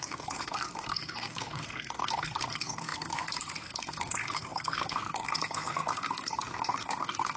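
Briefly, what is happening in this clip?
A toy washing machine draining: a thin, steady stream of water trickling from its drain hose and splashing into a plastic jug.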